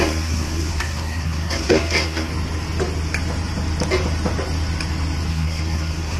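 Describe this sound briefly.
Gas wok burner running with a steady low roar while vegetables and broth simmer in a carbon-steel wok.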